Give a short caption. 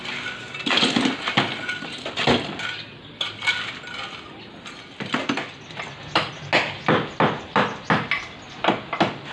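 Metal blade chipping at the concrete and tile edge of a tomb niche. A few scattered clinks come first.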